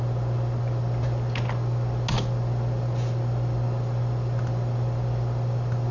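A few separate keystrokes on a computer keyboard, one sharper than the rest about two seconds in, over a steady low hum.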